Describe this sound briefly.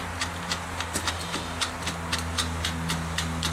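Sharp metallic clicks from a hand tool tightening a battery terminal bolt.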